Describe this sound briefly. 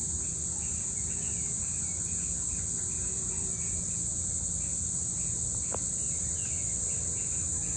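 Steady high-pitched chorus of insects such as crickets.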